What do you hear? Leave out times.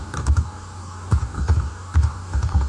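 Computer keyboard typing.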